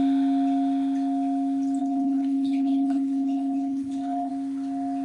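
Crystal singing bowl ringing on with one steady low tone and a fainter higher overtone, faint and slowly fading.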